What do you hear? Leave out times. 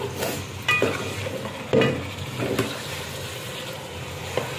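Steel ladle stirring raw chicken pieces frying in ghee in a metal pot.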